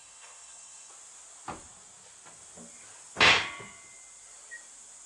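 Knocks and clicks from handling curtain fittings: a light click, then a sharp knock with a brief metallic ring about halfway through, then another small click.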